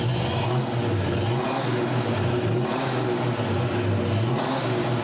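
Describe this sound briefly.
A 1972 Ford Mustang Mach 1's 351 Cleveland V8 running loud, revved up and down several times, its pitch repeatedly rising and falling.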